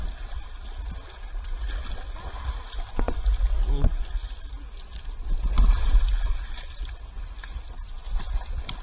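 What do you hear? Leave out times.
Kayak paddles dipping and pulling through river water, the splashing swelling and fading with the strokes, with a few sharp knocks. A steady low rumble lies underneath.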